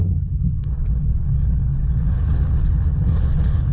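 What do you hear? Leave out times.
Steady low wind rumble on the camera microphone, muffled because the camera is soaked with rain.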